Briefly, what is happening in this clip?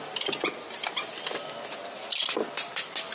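Laterite blocks being set down on bare earth with scattered knocks and scrapes, and footsteps on gritty ground.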